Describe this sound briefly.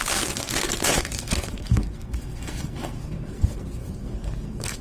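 Foil trading-card pack wrappers crinkling and tearing open, with 2017-18 Donruss basketball cards being flicked and shuffled between them.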